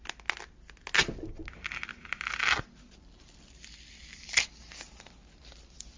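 Thick peel being torn off a large dekopon mandarin by hand: crackly ripping, densest and loudest between about a half and two and a half seconds in. A single sharp rip near four and a half seconds in as the peeled fruit is pulled apart into halves, then softer rustling.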